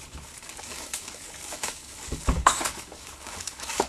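Plastic shrink wrap crinkling and tearing as it is pulled off a cardboard trading-card hobby box, with the box then being opened. A few sharp clicks and knocks of handling, the loudest about two and a half seconds in.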